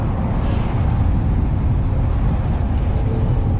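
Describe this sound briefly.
Steady rumble of a vehicle travelling along a town road.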